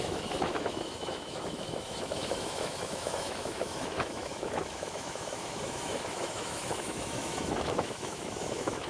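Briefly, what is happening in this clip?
Diesel engine of a Volvo L35GT wheel loader running steadily under load while its front-mounted Tokvam snowblower churns and throws snow. A few sharp knocks stand out over the even din.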